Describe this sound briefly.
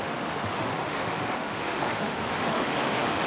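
Ocean surf breaking and washing in the shallows, a steady rushing wash that swells now and then.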